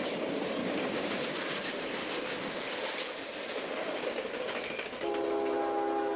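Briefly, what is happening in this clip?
Triple Crown RoadRailer train rolling past, its highway trailers on rail bogies making a steady rolling noise with irregular wheel clicks over rail joints.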